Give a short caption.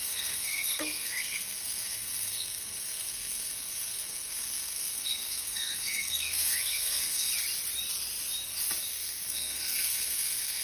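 Background birdsong track of many short bird chirps, over the steady sizzle of a chicken breast frying in butter in a pan.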